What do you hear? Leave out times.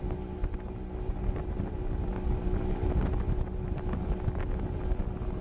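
Mercury outboard engine on a speedboat running steadily at high speed, with rushing water and wind buffeting the microphone.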